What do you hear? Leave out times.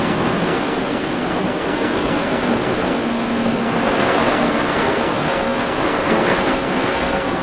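Rough, churning water and boat wakes rushing and splashing, with wind on the microphone, a faint outboard engine hum and a few louder splashes.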